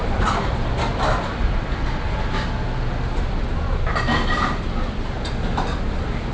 walking in the Street, Traffic noise
Taipei City, Taiwan